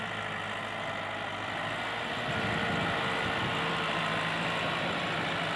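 Massey Ferguson 385 tractor's four-cylinder diesel engine running steadily while pulling a tine cultivator through the soil. It gets a little louder about halfway through as the tractor comes closer.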